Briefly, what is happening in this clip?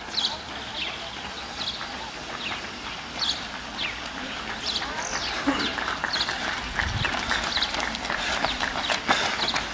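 Outdoor street ambience with many short high chirps of small birds throughout and spectators' voices.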